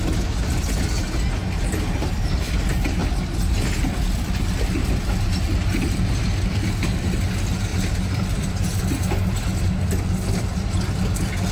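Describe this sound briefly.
Passenger train cars rolling slowly past: a steady low rumble of wheels on the rails, with scattered clicks and knocks from the wheels and couplers.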